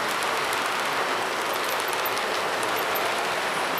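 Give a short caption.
H0-scale model trains rolling around a layout: a steady hiss of wheels on the track with faint scattered clicking, slowly getting quieter.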